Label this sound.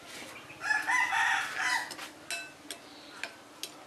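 rooster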